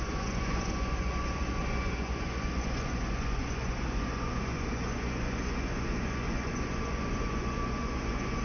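Farm tractor engine running steadily under way, heard from inside the cab as a low drone with a thin steady whine above it.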